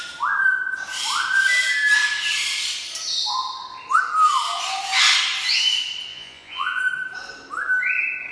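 African grey parrot whistling a string of clear notes, about a dozen, each sliding up quickly at its start and then held for a moment, over a background hiss.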